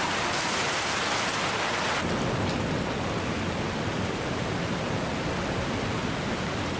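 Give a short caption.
Steady hiss and roar of breaking surf and whitewater.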